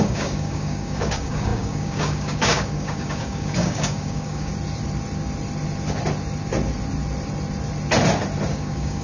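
Scattered knocks, clicks and clatter of objects being moved about while someone rummages through parts, about eight in all, the loudest at the start and about seven and a half seconds in, over a steady low hum.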